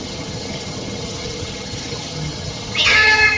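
Shower water running steadily. About three seconds in, a male eclectus parrot gives one loud call, starting sharply and lasting under a second.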